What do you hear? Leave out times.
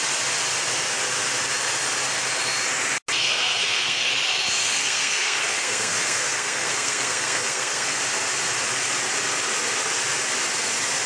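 Steady, even hiss of an aircraft's turbine engine running at an airport.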